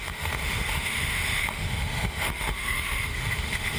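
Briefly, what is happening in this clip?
TM K9c 125cc two-stroke shifter kart engine at racing speed, revving up and down through the gears, its pitch climbing on the straights and dropping away for the corners, again and again.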